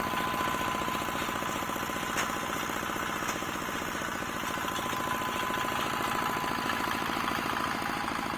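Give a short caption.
Homemade mini tractor's small engine running under load with a rapid, even beat as it drags hay, growing gradually fainter as it drives away across the field.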